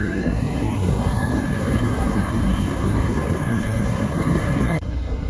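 Helicopter's turbine engine and rotor running: a loud, steady noise with a thin high whine over it. The sound changes abruptly about five seconds in, where the whine drops out.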